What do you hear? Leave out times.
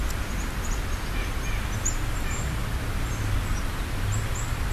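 Background ambience.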